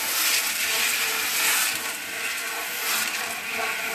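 Groundnut seeds tumbling and rattling steadily inside a small drum mixer as they are coated with Vitavax seed-treatment powder.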